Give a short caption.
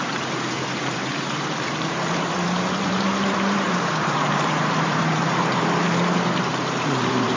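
A brook running.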